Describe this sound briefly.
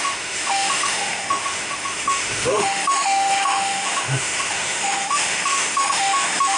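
Bells on threshing bullocks tinkling steadily as the animals walk round over the harvested crop, trampling out the grain, with a few brief knocks.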